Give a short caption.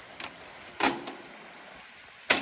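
Irregular clanks and clicks of metal camp-cooking gear: the sheet-metal door of a folding camp oven, tongs gripping and lifting a foil baking pan, and a utensil against an enamel bowl.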